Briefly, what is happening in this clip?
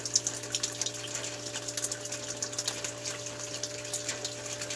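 Panasonic WC09H3E3 heat pump outdoor unit running its de-icing (defrost) cycle.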